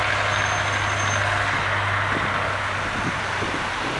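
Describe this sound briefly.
Heavy trucks running on a road.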